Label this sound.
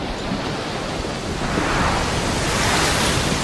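surf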